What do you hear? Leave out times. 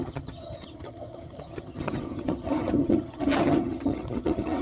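Low repeated bird calls, with scattered knocks and rustling close by.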